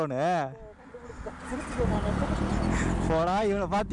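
Low, steady rumble of a motorcycle on the move, coming up loud about two seconds in, between a man's shouted words.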